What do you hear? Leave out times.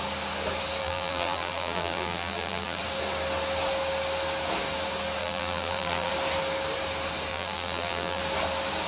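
Canister vacuum cleaner running steadily as its floor head is pushed over a wooden floor: a constant whooshing noise with a steady hum-like tone.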